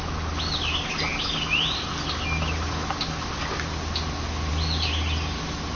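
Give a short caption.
Songbirds calling outdoors over a steady high-pitched buzz.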